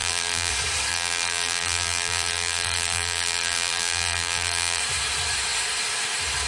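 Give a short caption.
Gas brazing torch flame hissing steadily as it heats the pipe joints at a refrigerator compressor, with an uneven low rumble under the hiss.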